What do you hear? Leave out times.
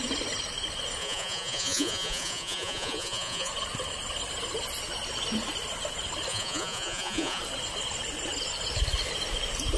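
Steady high-pitched insect chorus.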